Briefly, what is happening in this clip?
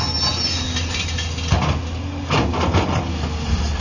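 JCB 215 LC tracked excavator's diesel engine running steadily under load, with a hydraulic whine rising and falling as the boom and bucket move. Irregular clanks and scrapes of the steel bucket against rock and dirt while it digs out the road cut.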